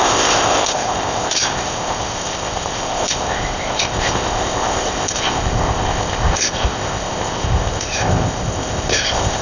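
Chopped Chinese cabbage stir-frying in a pan: a faint, steady sizzle, with a metal spoon clicking and scraping against the pan now and then as the leaves are tossed.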